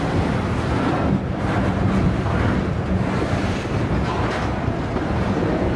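Loaded covered hopper cars of a long freight train rolling past at close range: a loud, steady rumble of steel wheels on the rails.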